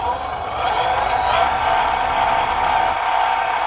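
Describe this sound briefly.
Sieg 7x14 mini lathe, driven by a brushless motor and ESC, spinning up to a little over 2,000 RPM in high gear and running free with no load.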